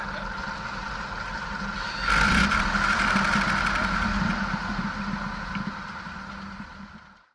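Piper PA-18-150 Super Cub amphibian's four-cylinder engine running steadily. It gets louder about two seconds in and fades out near the end.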